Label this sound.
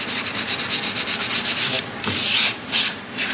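sanding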